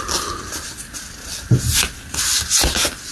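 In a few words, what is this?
foil wrapper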